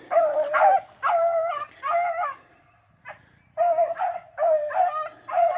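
Hounds baying on a rabbit's trail: a steady string of short, pitched bawls that rise and fall, with a brief lull a little past halfway.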